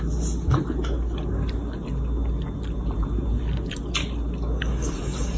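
A person chewing a mouthful of rice and vegetables, with a few faint clicks over a low steady hum.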